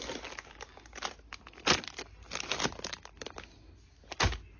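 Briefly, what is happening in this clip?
Plastic candy bags crinkling and rustling as they are handled and packed, in irregular bursts with short pauses between.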